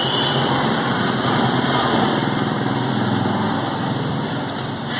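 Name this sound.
motor vehicle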